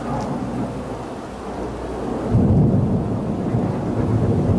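Rolling thunder over steady rain: the low rumble builds, swells sharply louder about two and a half seconds in, and keeps rumbling.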